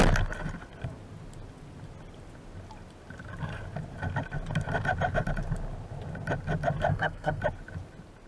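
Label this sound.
speargun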